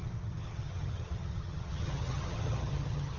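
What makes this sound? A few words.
ocean surf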